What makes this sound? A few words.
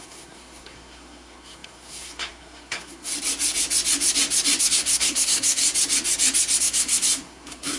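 barrel sanding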